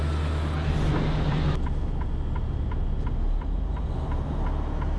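A steady low machine hum, then, after a cut about two seconds in, the cab of a Freightliner Cascadia semi truck: the diesel engine running as a low drone while the turn signal clicks about two and a half times a second.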